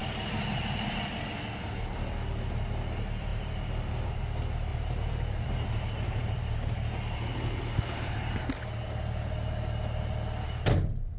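The 2005 Hino 268's straight-piped 7.6-litre inline-six diesel idling steadily, heard from inside the cab, with a couple of small clicks. Near the end the cab door slams shut and the outside noise drops away, leaving the engine muffled.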